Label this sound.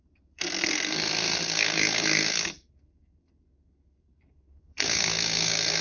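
impact wrench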